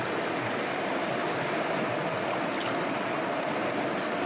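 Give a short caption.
Shallow stream running steadily over rocks, a constant rush of water.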